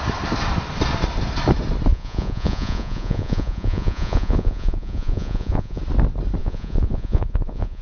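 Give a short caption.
Freight train cars rolling past on the rails: a steady rumble with irregular knocks from the wheels, mixed with gusty wind buffeting the microphone.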